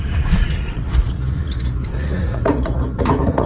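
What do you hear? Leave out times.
Scattered metallic clinks and knocks of tools and fittings being handled during plumbing work on a water heater.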